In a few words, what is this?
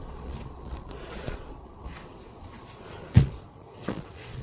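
footsteps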